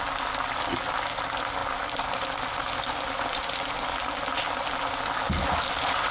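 Seaweed stems and onion sizzling in an oiled frying pan: a steady hiss with fine crackles. About five seconds in there is a low knock, and the sizzling grows livelier as a wooden spoon starts stirring.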